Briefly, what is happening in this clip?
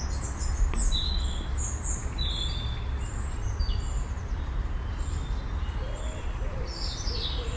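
Several songbirds singing in overlapping phrases.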